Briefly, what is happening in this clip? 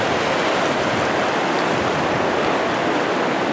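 Rushing water of a waterfall and its rapids.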